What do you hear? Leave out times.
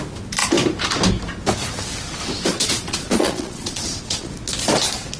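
Handling noises: a run of irregular knocks, scrapes and rustles as a cardboard box is fetched from the back shelves and set down in front of the others.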